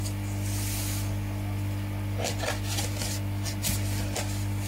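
A few light clicks and taps in the second half as a thin plastic deli cup and its ventilated lid are handled, over a steady low electrical hum.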